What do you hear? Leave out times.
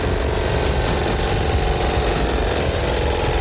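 PAZ bus diesel engine in a runaway, racing uncontrolled at high revs.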